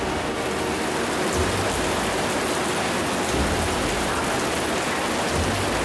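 Mountain torrent, the Großarler Ache, rushing through a narrow rock gorge: a steady, dense rush of white water.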